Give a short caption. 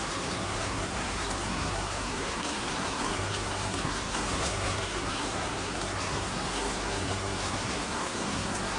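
Steady rain.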